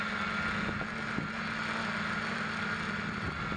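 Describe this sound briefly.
SK450KK2 quadcopter's electric motors and propellers humming steadily, heard up close from the camera on board, with patches of rushing air now and then.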